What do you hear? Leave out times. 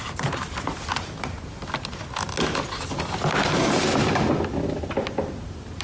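Small plastic clicks and handling noise as fingers work open a plastic inline fuse holder on a battery-charger lead, the cable shifting against the battery.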